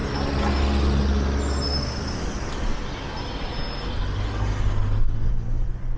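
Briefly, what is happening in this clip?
Street traffic: a large vehicle's engine running close by.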